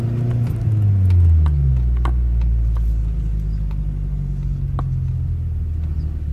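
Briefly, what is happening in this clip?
Car engine heard from inside the cabin, pulling at low speed.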